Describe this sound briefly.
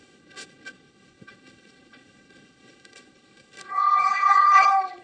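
Domestic cat meowing.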